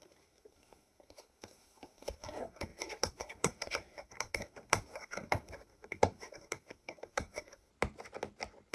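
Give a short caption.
Fingernails picking and scratching at the sealed end flap of a small cardboard Hot Wheels ID box, trying to pry it open.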